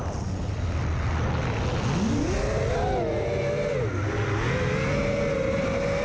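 FPV quadcopter's brushless motors whining as the throttle changes: the pitch drops at the start, climbs steeply about two seconds in, dips, holds steady, then rises again near the end. A loud rush of wind and prop wash runs underneath.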